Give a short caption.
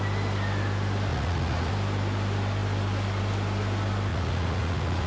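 Steady low electrical hum with a constant hiss over it and no voices, the background noise of an old videotape recording through a sound system during silent meditation.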